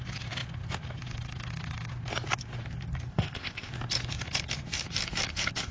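Socket ratchet clicking as the nut on the car battery's positive terminal is tightened down on a charger lead: scattered light clicks and handling, then a quick run of sharp clicks, about five or six a second, in the last two seconds. A faint low hum runs underneath.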